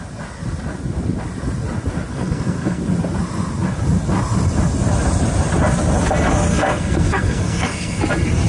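Steam tank locomotive drawing closer and passing with a steady hiss of steam, then the coaches' wheels clacking over the rail joints, about two clicks a second. The sound grows louder as the train nears.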